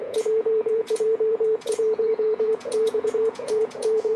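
Morse code sidetone from a Kenwood TS-890 transceiver as it transmits CW: a single steady mid-pitched tone keyed on and off in dots and dashes, over faint hiss and soft clicks.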